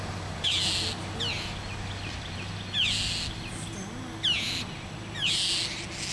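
Birds giving harsh, rasping calls: several short calls with a falling note, repeating roughly once a second or so, the alarm and scolding of birds mobbing a perched hawk.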